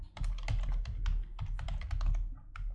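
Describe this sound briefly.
Computer keyboard typing in runs of rapid keystrokes.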